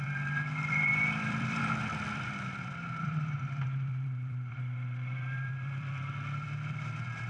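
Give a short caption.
Caterham 420R's 2.0-litre Ford Duratec four-cylinder engine running hard on track, heard from the open cockpit with wind rush.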